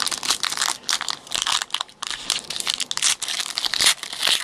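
Foil trading-card pack wrapper crinkling and crackling as it is handled and opened by hand: a quick, irregular run of sharp crackles, loudest about four seconds in.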